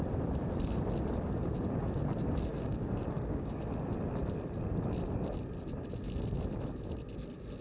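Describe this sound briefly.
Wind rushing over the microphone of a bicycle-mounted camera, with the bike and mount rattling over the road surface.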